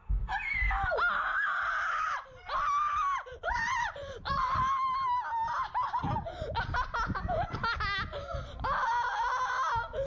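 Several people screaming and yelling with excitement, long high-pitched shrieks overlapping one another with bits of laughter: a burst of celebration.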